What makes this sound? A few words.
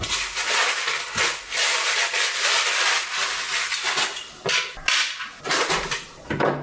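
playing cards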